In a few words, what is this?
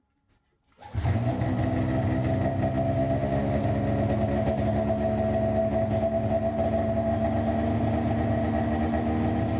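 snowmobile engine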